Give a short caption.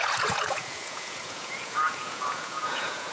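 Water splashing and sloshing in uneven bursts as a person wades through a shallow pond and reaches down into the water. Earlier, footsteps crunch on gravelly soil.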